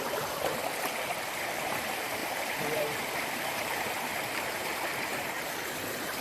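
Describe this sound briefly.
Shallow stream running over stones: a steady rush and trickle of water, with occasional short knocks.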